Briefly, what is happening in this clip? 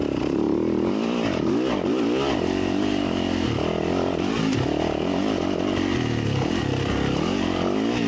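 Dirt bike engine, a 2022 Yamaha YZ450F's four-stroke single, riding a trail with the revs rising and falling over and over as the throttle is worked.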